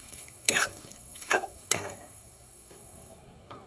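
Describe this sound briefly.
Silicone spatula stirring ground turkey and corn in a nonstick pan.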